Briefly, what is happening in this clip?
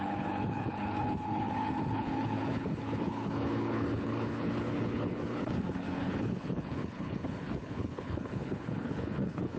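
Motorcycle engine running as the bike accelerates.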